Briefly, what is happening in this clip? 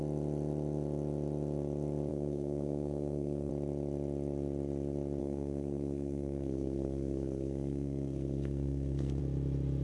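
Car engine just after a cold start, idling with a steady, even exhaust note.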